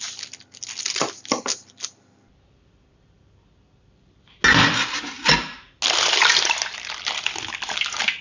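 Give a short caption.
Stiff-bristled brush scrubbing a rusty carbon-steel knife blade under liquid in a stainless tray, with fast back-and-forth strokes.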